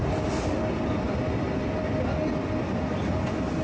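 Pesa Dart (ED161) electric multiple unit running at the platform with a steady electric hum and low rumble. A short hiss comes about half a second in.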